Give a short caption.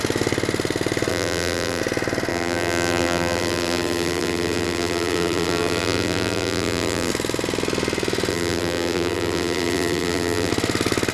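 Single-cylinder engine of a two-wheel walking tractor running steadily under load as the machine drives along a dirt road and onto a rising track, a rapid, even pounding beat.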